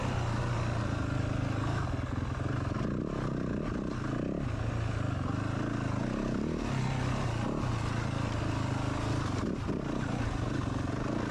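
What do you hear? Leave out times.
Yamaha WR450F's single-cylinder four-stroke engine running under load, its revs rising and falling, with scattered knocks and clatter from the bike working over rough ground.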